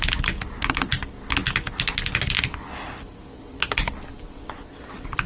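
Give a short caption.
Fast typing on a custom mechanical keyboard with lubed Glorious Panda tactile switches, GMK keycaps, and a brass plate.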